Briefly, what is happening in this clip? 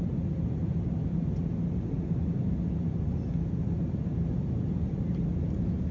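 Steady loud low rumble of an airliner cabin in flight: engine and airflow noise heard from a passenger seat.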